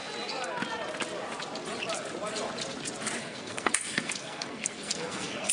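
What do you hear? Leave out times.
Busy fencing-hall ambience: many voices talking at once in the background, with scattered sharp taps and clicks from the men's foil bout's footwork and blades on the piste.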